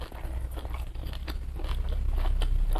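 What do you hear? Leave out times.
A person chewing and crunching food right at a clip-on microphone, with many short sharp crunches and wet mouth clicks.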